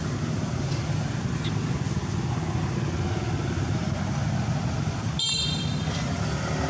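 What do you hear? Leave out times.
Steady low rumble of motorbike traffic running close by.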